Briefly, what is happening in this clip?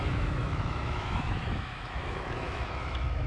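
A car engine running close by.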